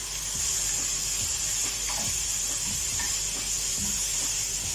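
Chopped tomatoes, onion, garlic and ginger sautéing in oil in a stainless steel pan, giving a steady sizzle, stirred with a wooden spatula that knocks lightly a few times.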